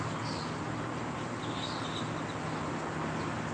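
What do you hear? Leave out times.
Steady engine and road hum heard inside a vehicle's cabin.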